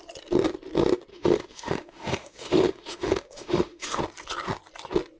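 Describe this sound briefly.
Ice being crunched between the teeth and chewed.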